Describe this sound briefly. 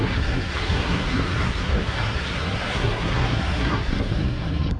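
Toyota Hilux towing a camper trailer up a rocky track.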